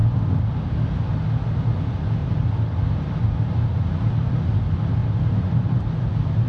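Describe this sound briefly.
Steady low rumble of a car's tyres and engine at motorway speed, heard inside the cabin while driving through a road tunnel.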